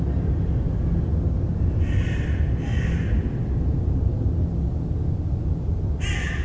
Pfungststrasse, Frankfurt, Germany - Sunday morning on the balcony
Sunday morning sounds, birds, planes, neighbours. recorded on a Zoom H4. staying in Frankfurt to mount an exhibition of 3d work by Eva Fahle-Clouts with a new stereo mix of my FFOmeetsFFM soundscape.